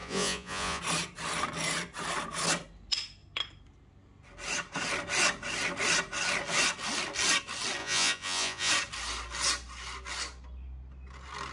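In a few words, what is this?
hand saw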